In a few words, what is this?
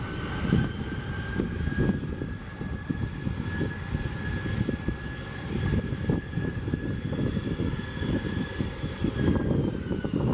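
jet airliner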